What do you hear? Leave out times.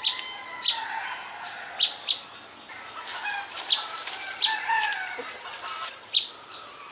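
Fresh fan-palm fronds rustling and slapping as they are carried, dropped and sorted into piles, with short knocks of bamboo poles.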